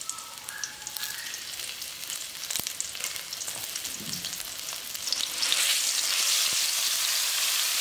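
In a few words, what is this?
frying food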